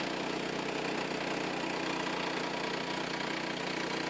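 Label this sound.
sawmill engine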